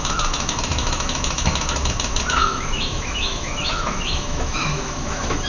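Rapid clicking, like a mouse scroll wheel being turned, for about two and a half seconds. It is followed by a run of short chirps, about two or three a second, over a faint steady hum.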